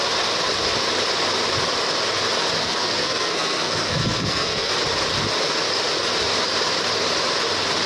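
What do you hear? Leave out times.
Steady rushing room noise with scattered soft low knocks.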